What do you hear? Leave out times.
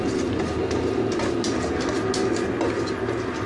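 A utensil scraping and knocking against a mixing bowl as thick cake batter is scraped out into a baking tray.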